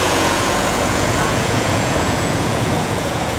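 Street noise with an ambulance van's engine running as it drives past close by, over a steady rumble of the busy street.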